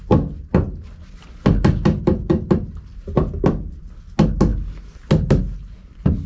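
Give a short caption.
Knocks and taps on wooden framing lumber, with a hammer in hand.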